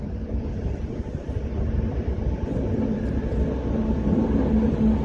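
NS 1700-class electric locomotive pulling a train of intercity coaches as it approaches: a low rumble that grows steadily louder, with a steady hum coming in about halfway.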